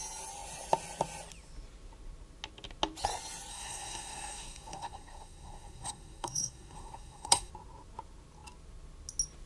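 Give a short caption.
Screwdriver turning screws in a metal keyboard case.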